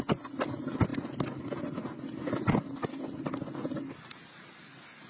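Soil being dug and scooped by hand out of a narrow hole lined with a woven bamboo basket: a quick run of knocks and scrapes of earth and clods, which thins out and goes quiet about three and a half seconds in.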